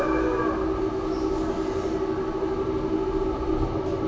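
A faint, steady hum at two fixed pitches under low background noise, unchanging throughout.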